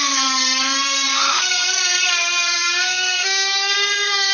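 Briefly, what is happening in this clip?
Handheld air tool running with a loud, steady high whine.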